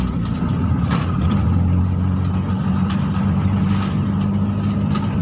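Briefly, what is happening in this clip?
A vehicle's engine running steadily while driving along a road, heard from inside the open cab.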